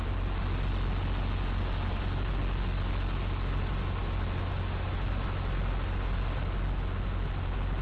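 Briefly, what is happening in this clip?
Sand-pumping dredger at work: its engine and sand pump give a loud, deep, steady drone, with an even rushing noise over it from the sand-and-water slurry being pumped into the sand cabin.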